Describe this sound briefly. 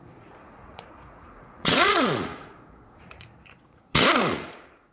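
Pneumatic impact wrench run in six short bursts, its motor pitch sweeping up and down each time, undoing bolts on the front of an engine; the last two bursts come close together. Faint clicks and knocks of tools between the bursts.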